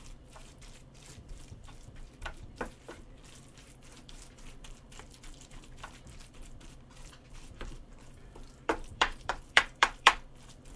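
Spoon mixing rice into the stir-fried octopus, tripe and shrimp stew in a pan: a steady run of small scrapes and clicks, then about six louder knocks in quick succession near the end.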